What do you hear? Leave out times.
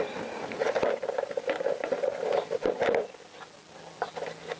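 Plastic battery box being pushed and twisted into a motorcycle's steel frame: a busy run of small knocks, clicks and scraping of hard plastic against metal.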